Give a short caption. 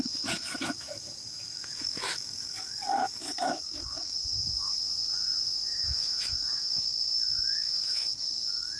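Steady, high-pitched drone of insects, with scattered scraping and cutting strokes as a fish is scaled and cut against an upright fixed blade.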